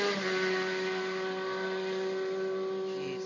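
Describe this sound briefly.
A car accelerating hard down the strip, its engine note climbing and dropping back at three upshifts.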